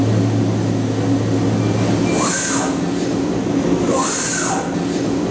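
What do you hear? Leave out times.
Okuma MU-10000H horizontal machining center turning a large steel propeller hub: a steady mechanical hum over a dense rushing cutting noise.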